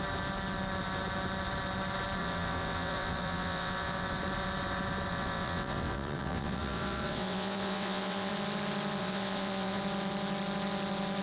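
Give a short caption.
DJI Phantom 1 quadcopter's motors and propellers whining steadily, heard from a camera mounted on the aircraft.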